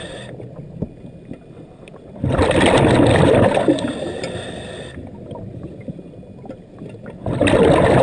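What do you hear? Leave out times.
A diver breathing underwater through a regulator.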